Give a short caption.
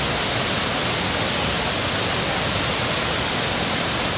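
Kapuzbaşı waterfall: a steady, loud rush of falling water, a hiss spread evenly from low to high pitch.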